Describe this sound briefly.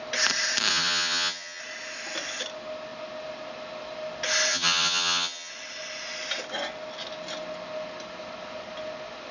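Electric arc welder striking short tack welds to fix a V-band exhaust clamp onto a steel exhaust pipe.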